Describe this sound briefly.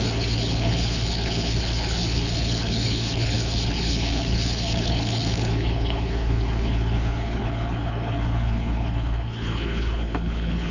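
Boat motor running steadily at trolling speed, a constant low drone whose pitch does not change.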